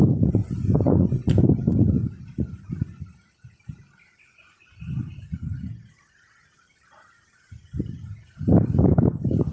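A man's voice talking in low, indistinct stretches with pauses, and a single sharp click under the talk near one and a half seconds in. It goes nearly quiet for a couple of seconds after the middle, then the talking resumes near the end.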